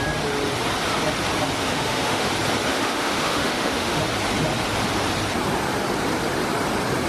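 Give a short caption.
Water pouring down a tall artificial rock waterfall into a rapids-ride channel: a loud, steady rush of splashing water.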